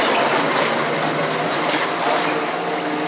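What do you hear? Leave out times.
Interior noise of a moving city bus: a steady engine hum and road rumble, with a few louder rattles.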